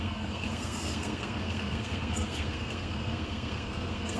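A steady low rumbling hum, with a few faint light clicks as marinated fish pieces are turned by hand in a steel bowl.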